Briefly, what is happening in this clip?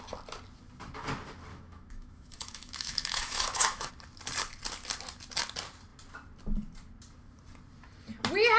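Foil trading-card pack wrappers crinkling and tearing as packs are opened and cards handled, in irregular bursts.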